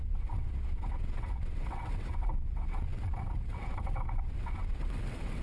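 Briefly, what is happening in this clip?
Irregular small metallic clicks and knocks of steel parts being handled and seated as a radial tool attachment is fitted onto a mini-lathe's cross-slide mount, over a steady low hum.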